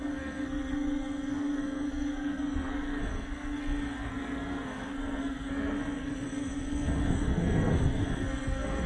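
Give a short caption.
RC tricopter's motors and propellers giving a steady hum.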